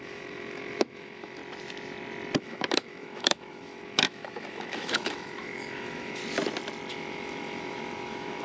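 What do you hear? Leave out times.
Steady mechanical hum made of several fixed tones.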